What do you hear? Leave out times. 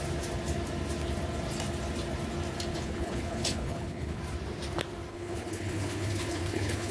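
Steady mechanical hum over a low rumble, with a few light clicks of a spatula stirring in a frying pan.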